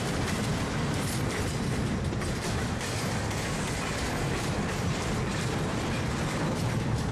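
Norfolk Southern double-stack intermodal train passing close by: the steel wheels of its container-laden well cars rolling over the rails in a loud, steady, continuous noise.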